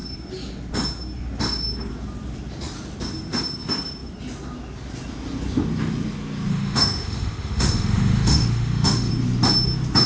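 Metal being struck repeatedly in runs of about two blows a second, each blow ringing with a high metallic tone. A low rumble builds underneath in the second half.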